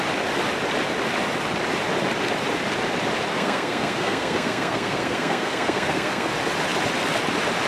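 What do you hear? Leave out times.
Steady rushing of churning water near the shore.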